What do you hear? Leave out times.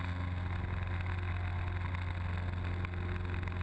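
Light aerobatic plane's piston engine and propeller droning steadily, heard from inside the cockpit.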